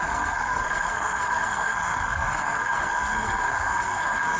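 Night insect chorus: a steady, even shrill of several insects calling at fixed high pitches.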